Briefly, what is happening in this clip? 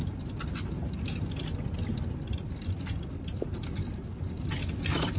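Engine and road noise heard inside the cabin of a 2001 Volkswagen Eurovan Westfalia driving slowly on a paved road: a steady low rumble with scattered light clicks and rattles.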